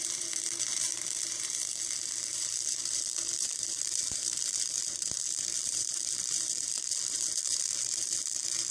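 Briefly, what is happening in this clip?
Electric arc welding on steel.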